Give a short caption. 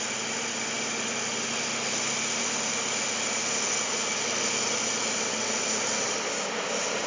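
John Deere 9630 articulated four-wheel-drive tractor's diesel engine working under load as it pushes silage up the pit with a push blade.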